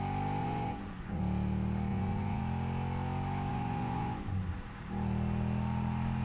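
Ford Mustang GT's 5.0 L V8 heard through a Flowmaster American Thunder axle-back exhaust with a chambered Super 44 muffler, accelerating under way. The note climbs steadily in pitch, broken by two short drops in pitch and level, about a second in and again about four and a half seconds in, that sound like upshifts.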